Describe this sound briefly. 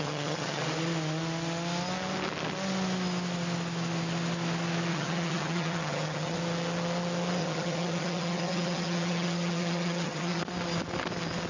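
DJI Phantom quadcopter's motors and propellers droning at a steady pitch, with wind noise over the onboard microphone.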